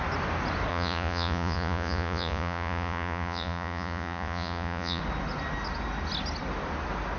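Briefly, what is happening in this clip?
Class 150 diesel multiple unit standing at the platform with its underfloor diesel engines idling, a steady low hum, while small birds chirp repeatedly.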